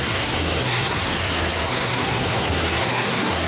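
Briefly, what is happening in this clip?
Fast-flowing mountain river running over rapids: a steady, even rush of water.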